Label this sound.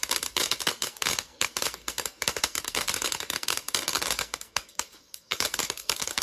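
fireworks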